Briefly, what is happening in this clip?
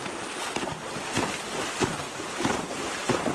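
Horses wading through a rushing mountain stream.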